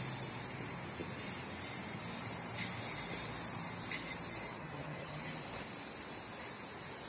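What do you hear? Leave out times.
Steady, high-pitched chorus of summer insects buzzing.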